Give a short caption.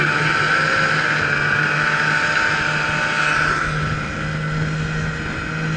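Snowmobile engine running at a steady cruising speed, with wind on the microphone.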